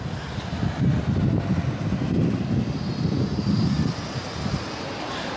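Cars passing slowly close by in a queue of traffic, with low, uneven rumbling for the first four seconds, then a steadier hiss.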